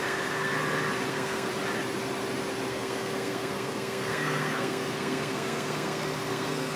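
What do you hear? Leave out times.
Ball end mill roughing a Ti-6Al-4V titanium blisk on a 5-axis CNC mill-turn machine: a steady machining hum with a constant mid-pitched tone.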